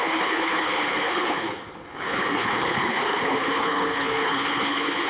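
No-prep drag car engine held at high revs through a burnout, tyre smoke pouring off the rear wheels. The sound drops away briefly about one and a half seconds in, then the engine runs hard and steady again.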